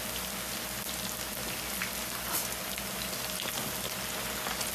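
Plantain slices frying in a pan of hot oil: a steady sizzle with scattered sharp pops. This is the first fry of the slices for tostones.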